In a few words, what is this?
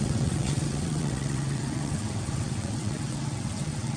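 vehicle engine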